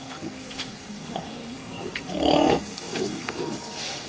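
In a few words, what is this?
pig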